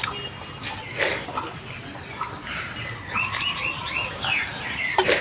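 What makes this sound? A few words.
bird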